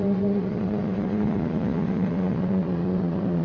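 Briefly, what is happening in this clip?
Motorcycle engine running under load on a twisty road. Its pitch climbs and eases off with the throttle and drops suddenly several times, over a steady rush of wind noise.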